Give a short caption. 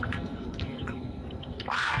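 Marsh birds calling: thin whistles.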